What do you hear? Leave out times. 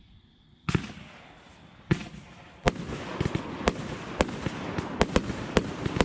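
Aerial fireworks.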